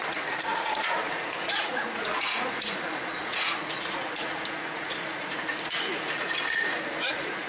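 Metal parts and tools clinking and knocking in quick, irregular strokes as something is rapidly taken apart and put back together, one clink ringing out about five and a half seconds in. Crowd voices run underneath.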